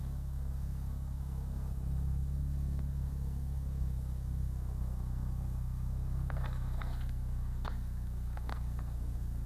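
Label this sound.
car engine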